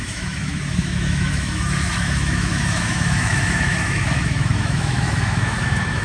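An engine running steadily at a low, even pitch, with a faint steady high whine above it.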